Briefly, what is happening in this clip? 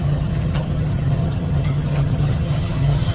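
Heavily loaded log truck's diesel engine running low and steady as it crawls downhill on a dirt track.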